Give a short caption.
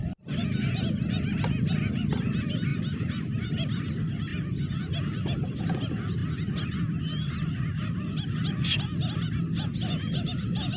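Dense chorus of many birds calling without pause, a mass of short overlapping chattering calls.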